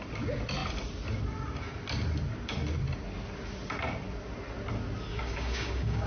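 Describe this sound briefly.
Scattered light clicks and ticks of a hand working the metal Z-axis lead screw in its 3D-printed top bearing holder.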